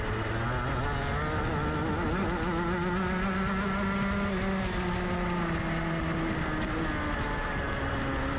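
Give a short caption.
Junior Rotax 125 cc single-cylinder two-stroke kart engine running hard on track, its pitch climbing and dropping again and again as the revs rise and fall.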